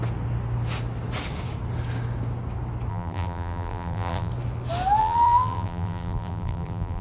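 Footsteps crunching on dry leaves down stone steps over a steady low hum of city traffic. About two-thirds of the way through comes one short rising squeal-like tone.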